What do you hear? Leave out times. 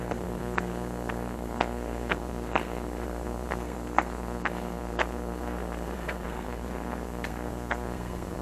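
Steady electrical hum in the recording, made up of several steady low tones.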